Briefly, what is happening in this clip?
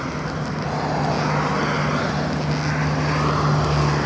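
Road traffic going by on a busy street.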